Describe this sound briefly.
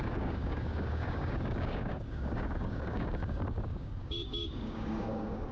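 Yamaha motorcycle on the move, its engine and rushing wind noise running steadily.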